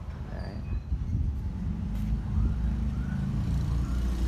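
An engine running nearby, a low rumble that grows gradually louder.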